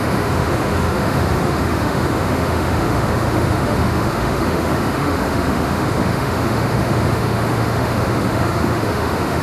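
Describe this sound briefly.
Steady low hum and hiss inside the cab of a Kotoden 1100-series electric train (ex-Keio 5000 series) rolling slowly along the station platform.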